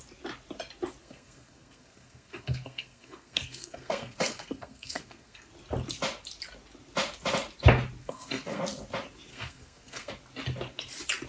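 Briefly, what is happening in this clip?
Eating sounds: chewing and lip smacking.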